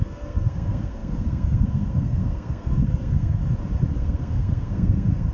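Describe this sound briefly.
Uneven low rumble of a room fan's air on the microphone, with a faint steady hum.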